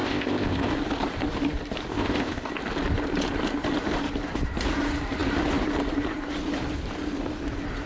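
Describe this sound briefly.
Mountain bike rolling fast down a dirt trail: tyres on dirt and rock with frequent clicks, knocks and rattles, over a steady hum and low rumble.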